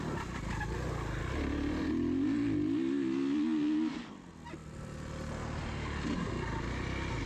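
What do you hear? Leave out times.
Off-road racing dirt bike engines revving hard, the pitch climbing and falling again and again as the throttle opens and closes.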